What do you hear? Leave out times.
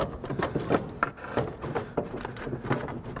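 Plastic radiator fan shroud and electric fan assembly being worked down into place behind the radiator, with irregular scraping, rattling and knocking of plastic against the radiator and the parts around it.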